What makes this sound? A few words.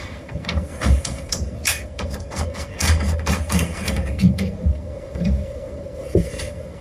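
hand tools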